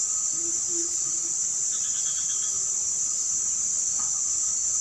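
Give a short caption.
Steady high-pitched insect chorus, with short chirping trills from other creatures now and then.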